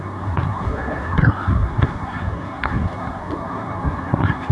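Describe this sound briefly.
Soccer ball being juggled.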